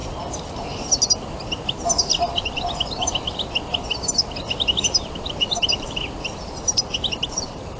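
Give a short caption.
European goldfinches twittering: many quick, high chirps and trills. Lower calls from domestic fowl come in now and then.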